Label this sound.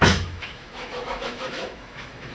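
dishes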